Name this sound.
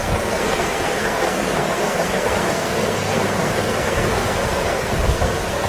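wind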